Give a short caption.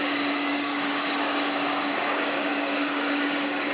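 Jet airliner engine noise: a steady rushing roar with a held low hum and faint high whining tones, unchanging throughout.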